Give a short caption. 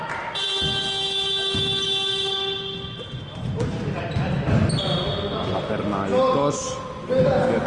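A basketball bouncing on a wooden gym floor amid players' voices, all echoing in a large hall.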